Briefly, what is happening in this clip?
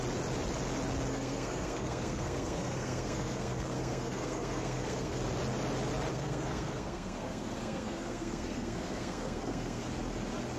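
Loud wind and helicopter rotor downwash buffeting the microphone, with water rushing past an RNLI inshore lifeboat as an RAF Sea King hovers overhead.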